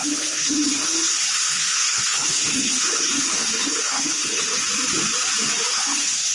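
Chopped onions frying in hot oil in an iron kadhai, a steady sizzle, as they are stirred with a metal ladle. There are a couple of light clicks of the ladle against the pan.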